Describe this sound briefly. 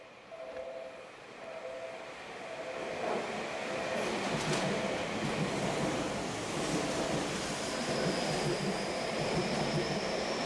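Tokyu Toyoko Line electric train passing through the station at speed without stopping.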